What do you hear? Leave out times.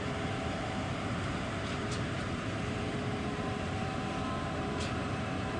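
Concrete boom pump truck running under load.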